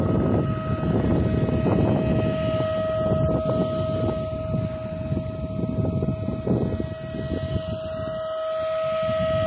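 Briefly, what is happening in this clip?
Airbank Puffer Pro electric pump running as it inflates a kite's leading edge, a steady high motor whine that holds one pitch throughout, over a low, uneven rumble.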